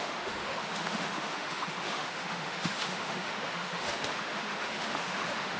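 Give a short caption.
Steady rushing of running water, with a few faint clicks scattered through it.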